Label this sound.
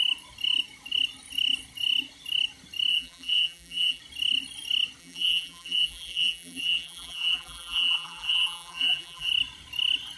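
insect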